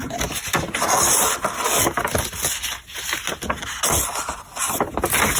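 Folded sheets of paper rustling and crinkling as they are handled, folded up and opened out, with a few sharper crackles, the loudest about four seconds in.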